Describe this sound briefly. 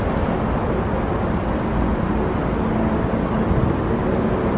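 Steady low outdoor rumble with no distinct events, and a few faint short tones above it.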